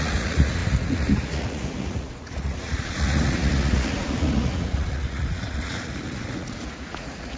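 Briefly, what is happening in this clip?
Wind buffeting the microphone in uneven gusts, over small waves washing on a stony shore.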